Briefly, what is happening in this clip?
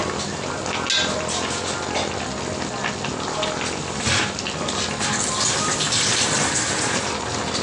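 A spatula scraping and clinking against a metal wok while mixed vegetables stir-fry, over a steady sizzle.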